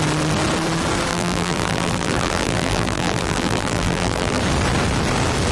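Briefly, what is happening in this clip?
Racing car engine heard from the cockpit through heavy wind hiss.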